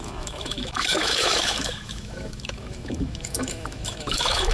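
Water splashing as a walleye hooked on a crankbait is grabbed by hand at the boat's side and lifted out of the lake: a loud burst of splashing about a second in and a shorter one near the end, over a low steady rumble.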